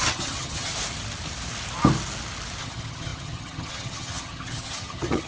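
Steady hiss of rain falling, with a short rising squeak about one and a half seconds in and a couple of brief clicks near the end.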